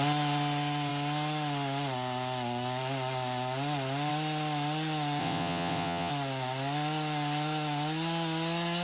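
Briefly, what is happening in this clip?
Stihl two-stroke chainsaw in a homemade Alaskan chainsaw mill.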